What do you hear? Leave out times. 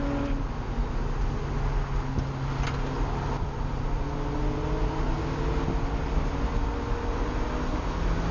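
In-car sound of a car being driven hard on a race track: the engine note rises and falls as it revs, under heavy wind and road noise in the open cockpit.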